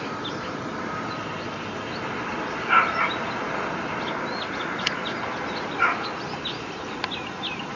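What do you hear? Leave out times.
Small birds chirping in short, scattered calls.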